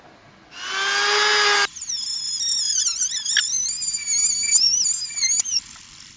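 Hand-held rotary tool with a small abrasive bit sanding a steel wrench handle. A steady whir starts about a second in, then gives way to a higher whine that wavers in pitch as the bit works the metal, stopping suddenly near the end.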